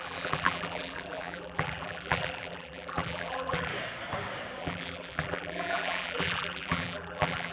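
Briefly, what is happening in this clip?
Indistinct talk from players and coaches in team huddles, echoing in a large gym, with a basketball bouncing on the hardwood floor now and then.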